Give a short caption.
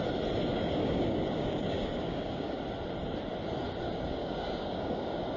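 Ocean surf breaking and washing over a rocky shore ledge.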